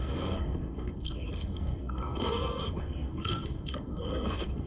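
A person chewing a spoonful of chili with rice: faint mouth sounds with scattered small clicks, and one sharper click about three and a half seconds in.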